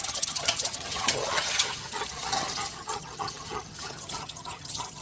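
A dog panting in quick, even breaths, with scattered light clicks.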